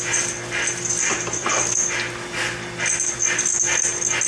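A litter of four-week-old puppies whimpering and squeaking in short cries, a few each second, over a steady low hum.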